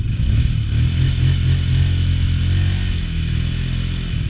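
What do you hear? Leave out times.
Small youth ATV engine running and being revved unevenly, the revs rising and falling as it is ridden through deep snow.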